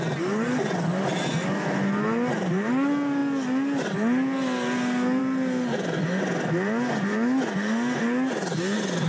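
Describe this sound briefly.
Snowmobile's two-stroke engine revving up and down over and over.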